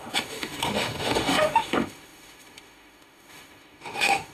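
A ladle stirring and fluffing cooked rice pulao in an aluminium pressure cooker, with soft scraping and a few clicks against the pot. It goes quiet for a moment, then one sharper knock comes about four seconds in.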